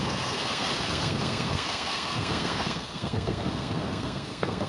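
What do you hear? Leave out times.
Rushing rail noise and wind buffeting the microphone at the doorway of a fast-moving passenger train as another passenger train passes close alongside on the next track.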